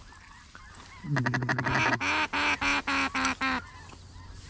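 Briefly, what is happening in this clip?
A duck call blown in two loud series of quacks.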